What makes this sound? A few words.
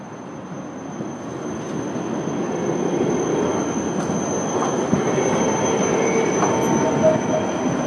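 tram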